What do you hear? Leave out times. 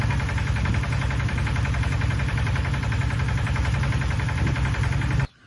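Gamefowl roosters calling.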